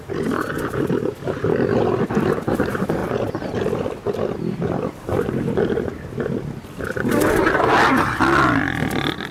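Lions growling and snarling as they feed together at a wildebeest kill. The sound is continuous and rough, with a louder, harsher outburst about three-quarters of the way through.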